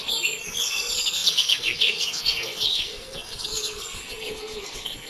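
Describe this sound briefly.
Songbirds singing: phrase after phrase of rapid trills and chirps, some ending in a held whistled note, with short pauses between them.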